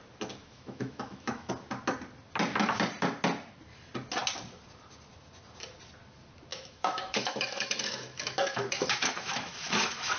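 Tableware clattering on a table: plates and plastic cups being knocked and handled in several runs of quick clicks and knocks.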